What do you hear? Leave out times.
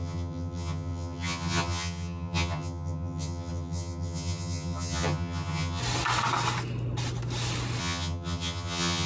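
Hands handling and turning a raw turkey in an aluminium foil roasting pan, with a few short crinkles and taps scattered through, over a steady low hum.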